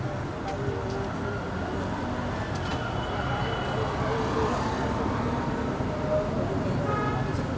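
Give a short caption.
Outdoor ambience of road traffic and several people talking at a distance.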